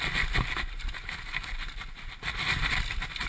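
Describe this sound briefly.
Mountain bike riding fast down a dirt trail: a steady rush of wind on the bike-mounted camera's microphone, with tyre noise on the dirt and scattered knocks and rattles from the bike over bumps.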